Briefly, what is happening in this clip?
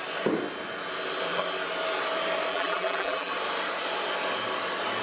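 Electric grinder running steadily on stone, a continuous loud grinding noise.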